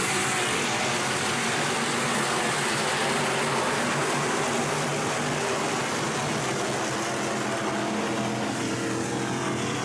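IMCA SportMod race cars' V8 engines running on a dirt oval, a loud, steady blend of several engines with no one car standing out.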